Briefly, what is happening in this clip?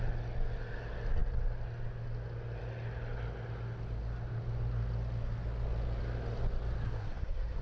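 Twin turbocharged six-cylinder piston engines and propellers of a Cessna 414A Chancellor at take-off power.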